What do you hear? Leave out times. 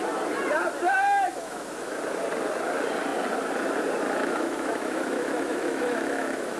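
Two speedway motorcycle engines running and being revved before a race start.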